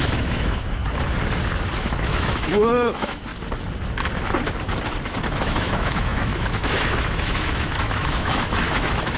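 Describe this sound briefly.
Wind buffeting an action camera's microphone during a fast downhill mountain bike descent, with tyres running over the dirt trail and the bike rattling over bumps.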